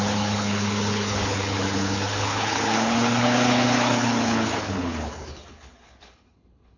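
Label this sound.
motorcycle engine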